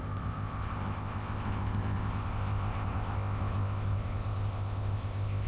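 Heavy vehicle's diesel engine idling steadily: an even, unchanging low hum.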